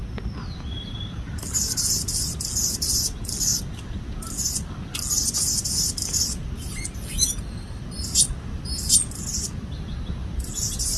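Anna's hummingbird singing from a perch: a run of high, thin, scratchy phrases, some over a second long and some brief, with short pauses between them, over a low steady rumble.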